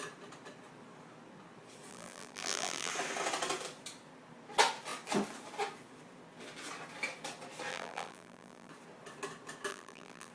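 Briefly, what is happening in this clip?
Scattered clicks and knocks of a magician's barred prop box being handled.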